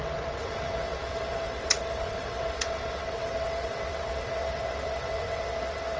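Steady whine over a low hum: the constant background noise of the recording. Two light clicks come about two and three seconds in.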